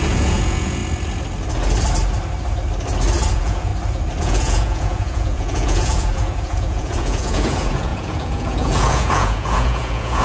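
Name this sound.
diesel engine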